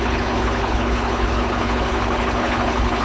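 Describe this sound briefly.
Steady machine hum with an even hiss, unchanging throughout.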